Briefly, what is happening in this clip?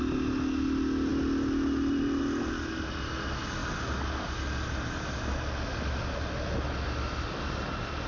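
Motorbike engine running steadily, with wind rushing over the microphone as it rides.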